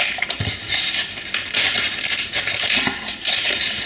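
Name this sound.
plastic bag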